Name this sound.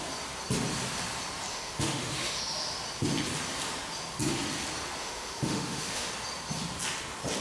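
footsteps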